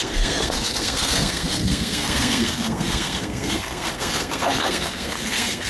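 Horses snuffling and breathing close by, amid rustling noise.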